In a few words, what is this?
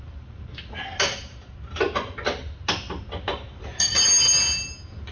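impact gun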